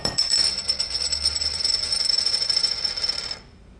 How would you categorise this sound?
Sound effects > Objects / House appliances